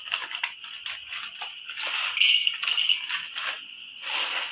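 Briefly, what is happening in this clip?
Water boiling in a wok, with irregular scrapes, knocks and splashes as blocks of dried instant noodles are dropped in and pushed around with a metal spatula.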